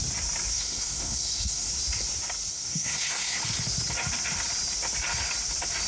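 Steady high-pitched insect drone, with low rumbling and a few faint ticks underneath.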